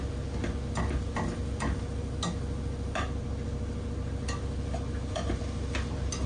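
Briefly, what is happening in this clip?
Metal slotted spatula scraping and clinking against a stainless steel sauté pan while stirring a chickpea and potato hash, with scattered sharp clinks.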